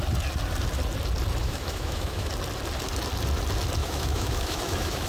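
Steady low rumble and hiss with faint crackling from the fire burning under a large pot of steaming rice.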